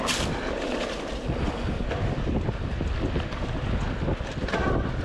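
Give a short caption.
Wind buffeting an action camera's microphone over the steady noise of a mountain bike riding a dirt trail, with scattered short clicks and rattles.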